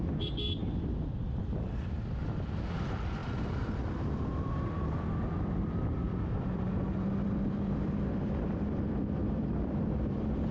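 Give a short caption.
Road and wind noise of a motorcycle underway in traffic, with a steady engine tone that rises slowly in pitch.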